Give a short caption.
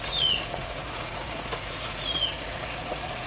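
Tomato and corn cooking in a clay pot, a soft steady sizzle.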